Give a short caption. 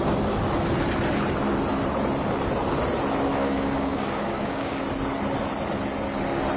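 Firefighting helicopter with a slung water bucket flying in.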